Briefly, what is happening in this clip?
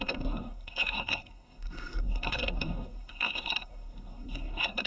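Underwater noise picked up through a GoPro's housing on the seabed.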